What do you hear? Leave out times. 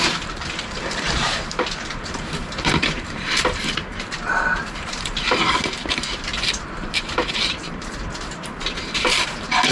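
Cookware and utensils clinking and knocking at irregular intervals during campfire cooking, over a faint steady hiss.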